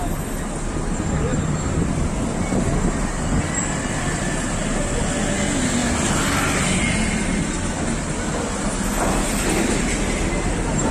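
Steady street noise of a slow-moving car engine and road traffic, with indistinct voices among a walking group. A brief, sharper sound comes about nine seconds in.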